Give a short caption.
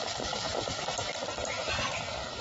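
Batter-coated spinach leaf deep-frying in hot oil in an iron karahi: a faint, steady sizzle with many small crackles.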